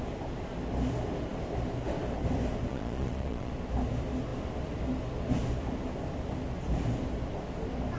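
Shanghai Metro Line 4 train running, heard from inside the passenger car: a steady low rumble with a few short knocks.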